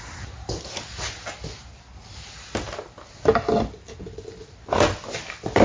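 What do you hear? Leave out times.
Handling noises as a plastic funnel and tube are worked into the neck of a plastic fresh-water jug: scattered short knocks and rubbing.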